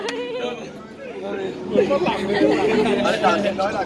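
Several people's voices chattering over one another in Thai, dipping briefly about a second in.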